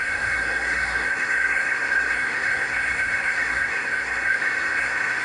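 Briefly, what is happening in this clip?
Vacuum pump running steadily, a constant hum with a high whine, as it pumps the chamber down to below half an atmosphere.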